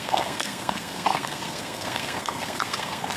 Lithuania, lake Tauragnas, waves
Waves on lake Tauragnas
Utenos apskritis, Lietuva, 5 June 2022